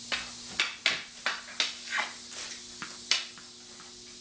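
Hockey stick blade clacking against tennis balls and a hard floor: about ten sharp knocks in quick succession, roughly three a second, stopping about three and a half seconds in.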